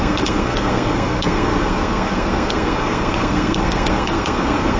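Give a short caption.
Small, light clicks and taps of steel long-nose pliers and a small metal part against a plastic gearbox housing as the part is set into its hole: a few scattered ticks.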